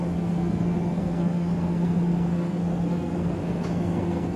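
Steady low hum of a TEMU2000 Puyuma Express tilting electric multiple unit standing at the platform, its onboard equipment running. It holds one constant low tone, with a faint click near the end.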